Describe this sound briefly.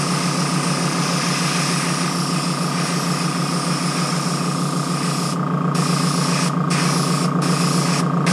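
Airbrush compressor running steadily with the hiss of an airbrush spraying paint onto a 3D-printed model body.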